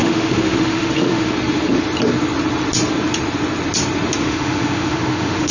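Disposable lighter struck again and again at a biogas burner, about half a dozen sharp clicks a second or so apart, over a steady low hum. The burner is being lit as the biogas supply runs out.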